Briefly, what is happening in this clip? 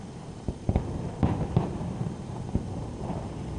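Aerial fireworks shells bursting overhead: about eight sharp bangs at uneven intervals, some following close on one another.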